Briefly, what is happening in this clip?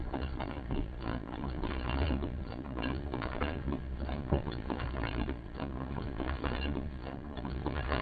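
Brother Boutique 751 sewing machine running steadily while stitching a zigzag seam: a fast, even rattle of the needle and feed mechanism over a low motor hum.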